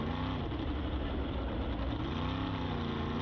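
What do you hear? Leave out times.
A 410 sprint car's methanol-burning V8, heard from the cockpit mount, running on a dirt oval.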